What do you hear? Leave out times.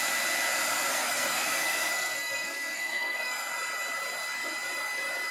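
Hair dryer running steadily, aimed at the face: a continuous rush of air with a thin, steady motor whine.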